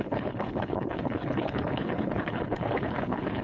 Sound effects > Objects / House appliances
2. forma / shape
This sound has been edited and processed from the original recording.